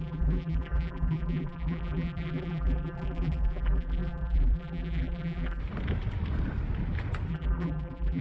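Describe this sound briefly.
Wind buffeting the microphone: a steady, loud low rumble, with a few faint clicks.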